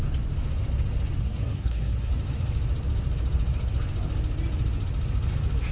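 Steady low rumble of a car ferry under way, its engines droning with no change in pitch.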